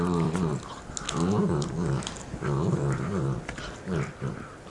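Small dog growling over a bone in several long, wavering stretches, a guarding growl at the other dog while chewing. Sharp clicks of teeth on bone mix in.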